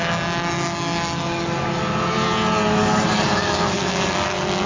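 Four-cylinder stock car engines racing, several cars at once, their notes blending into a steady drone.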